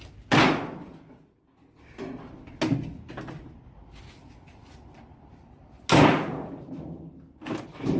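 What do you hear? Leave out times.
Plastic parts being wrenched out of a scrap top-loading washing machine and banged against its cabinet: a string of hard knocks and bangs.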